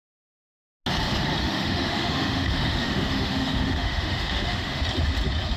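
Silent for about a second, then a John Deere 6215R tractor's engine cuts in abruptly, running steadily under load as it pulls a Kverneland plough, with a strong low rumble.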